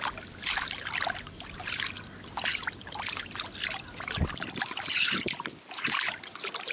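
Shallow seawater sloshing and splashing around wading rubber boots and long tongs working among seaweed-covered rocks, with many short irregular splashes and clicks.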